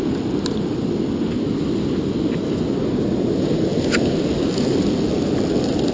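Steady noisy rumble of breaking surf and wind on the microphone, with a few faint sharp clicks.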